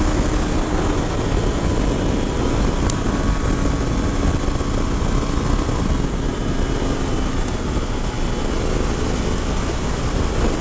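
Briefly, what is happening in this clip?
Hero Xpulse 200 motorcycle riding at steady speed: wind rushing over the microphone, with the single-cylinder engine running steadily underneath.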